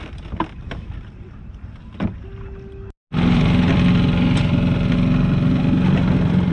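Light knocks and clicks of handling gear in the boat, then, after a cut, a small Honda four-stroke outboard running steadily, freshly started after it had refused to start.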